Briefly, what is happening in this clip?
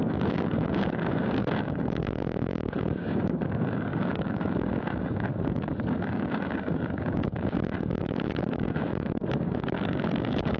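Snowboard sliding and carving over choppy packed snow, its edges scraping, under a continuous rush of wind on the board-mounted camera's microphone.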